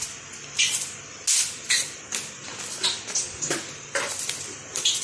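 Plastic bag of salt crinkling and rustling as salt is tipped out of it into a plastic tub of water, in irregular sharp crackles, the loudest a little under one and a half seconds in.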